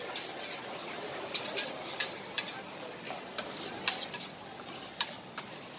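Metal spatulas scraping and clicking against a frozen steel cold plate as rolled ice cream is scraped up and gathered. The strokes come in quick, irregular clicks and scrapes, then fall away shortly before the end.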